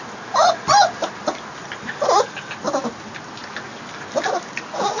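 Four-week-old puppies whining and yipping in a string of short, high calls that bend in pitch, the loudest two about a second in.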